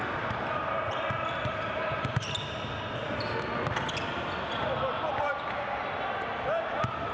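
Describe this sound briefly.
Live gym sound of a basketball scrimmage: a basketball bouncing on a hardwood court, with players and onlookers talking and calling out, echoing in a large hall.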